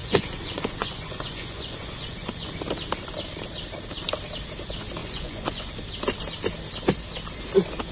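A long-handled digging tool with a metal blade chopping into forest soil, irregular dull knocks about once a second, with dirt and leaf litter scraped between strokes. Two steady high tones run underneath.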